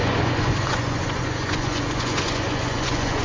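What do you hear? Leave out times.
A 4WD ute's engine idling steadily, with the scuff of footsteps and winch rope being dragged out by hand over a dirt track.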